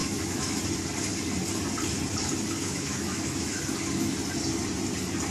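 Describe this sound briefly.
Reef aquarium's water circulation: a steady rush of moving, falling water with a low hum underneath, unchanging throughout.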